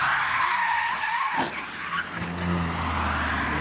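Nissan 350Z Roadster's tyres skidding as the car slides out of control, ending in a sharp knock about one and a half seconds in as it hits the guardrail. Then another car's engine running steadily as it approaches, a Volkswagen Scirocco.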